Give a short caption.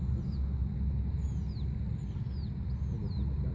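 Steady low wind rumble on the microphone, with a series of faint high chirps above it.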